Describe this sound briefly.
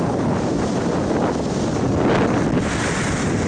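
Atlantic surf breaking and washing in close by, under strong gusty wind buffeting the phone's microphone in a steady loud rush.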